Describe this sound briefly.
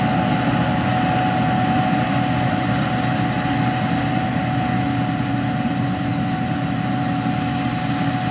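Combine harvester and grain-cart tractor engines running steadily under load, with a few steady whining tones over the drone.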